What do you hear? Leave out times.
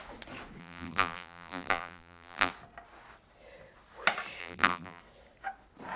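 Mini hockey sticks clacking and a small ball knocking on a hardwood floor in a knee hockey game.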